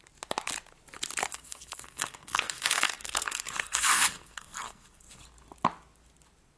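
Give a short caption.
Hands squishing, stretching and folding a large mass of mixed slime with foam beads, making irregular bursts of wet crackling, popping and squelching.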